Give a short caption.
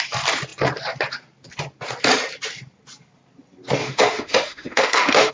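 Hockey card pack wrappers being torn open and crinkled by hand, with cards handled and shuffled: irregular bursts of crinkling and rustling with short pauses between them.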